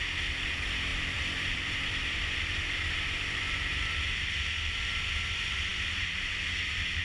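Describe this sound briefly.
Rental kart engine running at speed through the corners, heard from an onboard camera. A steady low rumble and hiss run under it.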